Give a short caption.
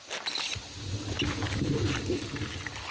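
Irregular splashing and rustling as someone wades in a shallow muddy ditch and reaches into the mud and grass, with scattered small knocks and rustles.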